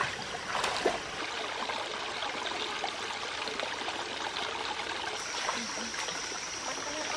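Shallow rocky stream trickling, a steady watery rush, with a few light knocks near the start; a thin steady high tone joins about halfway through.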